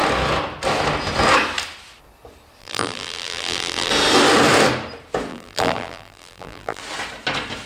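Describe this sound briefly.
Cordless drill boring through the steel door skin of a Jaguar XJ6 body, in two long runs, each opening with a brief falling whine.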